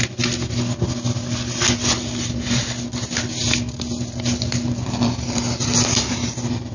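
A sheet of paper being folded by hand: rustling and crackling as the corner flaps are folded in and the creases pressed flat, with sharper crinkles near the start and about one and a half seconds in. A steady low hum runs underneath.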